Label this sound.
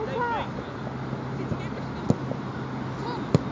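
football kick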